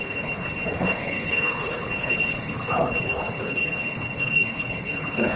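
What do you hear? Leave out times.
Hissing rush of a firefighter's hose spraying a burning ambulance.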